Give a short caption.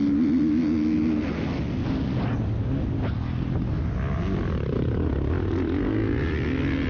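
Motocross bike engine running hard, its pitch rising and falling as the throttle is worked and gears change.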